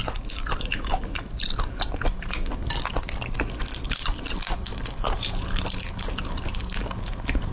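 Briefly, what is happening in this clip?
Shells of Argentine red shrimp cracking and crackling as they are peeled by hand, mixed with chewing of the shrimp meat: many irregular sharp clicks and crunches.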